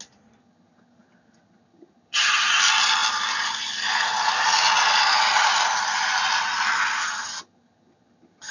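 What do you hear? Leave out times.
The small electric motor and gear drive of a model railway tube-stock motor car running on test track, a rattly, hissing whirr.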